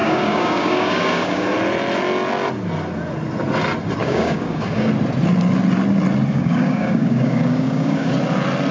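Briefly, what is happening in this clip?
Several saloon race cars' engines running hard on a dirt circuit, their pitch climbing and falling again and again as they accelerate and change gear.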